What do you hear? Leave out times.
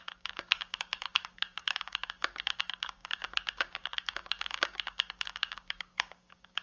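Typing on a mechanical keyboard with lubed Tecsee Bubble 65 g linear switches, GMK keycaps and an aluminium plate.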